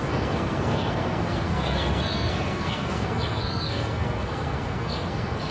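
Steady city traffic rumble with a bird calling over it: short chirps and two longer whistled notes that rise and fall, about two and three and a half seconds in.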